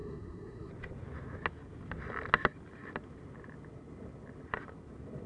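Steady low drone of a turboprop airliner's engines and propellers heard inside the passenger cabin. Over it come a few sharp clicks and knocks between about one and five seconds in, the loudest about two and a half seconds in.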